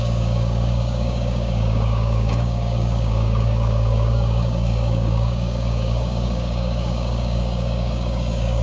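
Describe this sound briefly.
Diesel engines of a JCB 3DX backhoe loader and a Tata tipper truck running steadily at close range.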